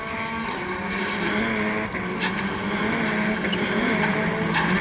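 Rallycross race car engines revving up and down through gear changes, growing louder as the cars approach, with a couple of sharp cracks.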